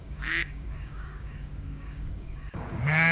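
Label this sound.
duck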